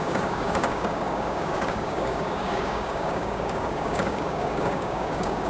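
Steady engine and road noise of a vehicle being driven, with a few faint ticks.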